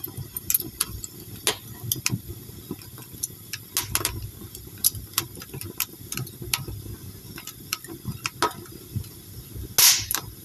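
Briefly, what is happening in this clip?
Wood logs burning in a fireplace, crackling with irregular sharp pops.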